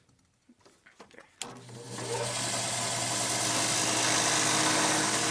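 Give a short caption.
Drill press motor running steadily, spinning a wooden mandrel.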